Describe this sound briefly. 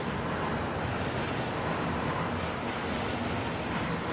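Double-stack container freight train rolling past: steady noise of steel wheels on the rails and rattling cars, with faint clicks of the wheels over rail joints.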